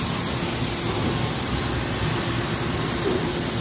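Freedom FMC 4020 CNC vertical machining center running with its spindle turning: a steady, even machine noise with a faint steady hum.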